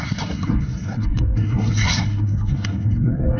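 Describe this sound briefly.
Water moving against a fishing kayak's hull over a steady low hum, with scattered sharp knocks and clicks from tackle being handled on board.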